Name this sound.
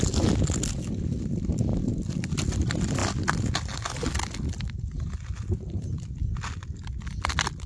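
footsteps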